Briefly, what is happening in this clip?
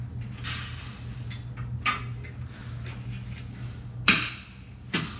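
A metal vertical-blind headrail being handled and pushed up into its mounting brackets: scraping and rattling with several sharp clicks and knocks.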